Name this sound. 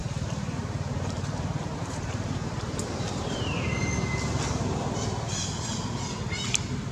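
animal call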